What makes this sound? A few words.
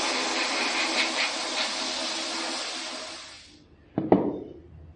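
cleaning tank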